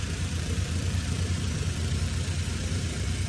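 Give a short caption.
Automatic tunnel car wash heard from inside the vehicle's cabin: a steady low mechanical rumble.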